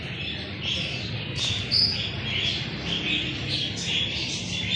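Small birds chirping: short high calls repeated a few times a second, one louder call about two seconds in, over a faint low steady hum.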